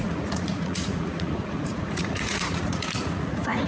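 Scattered light clicks and taps of hands handling a toy mini vault's rotating number rings and a sheet of paper.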